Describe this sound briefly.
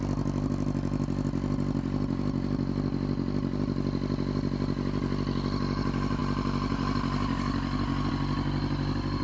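1999 Yamaha YZF-R6's 600 cc inline-four engine idling steadily.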